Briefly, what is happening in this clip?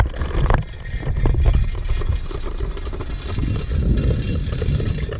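Wind buffeting the microphone and tyre noise from riding an old bicycle along a paved road, with the bike rattling.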